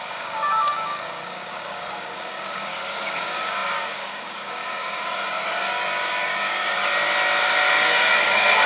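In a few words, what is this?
vehicle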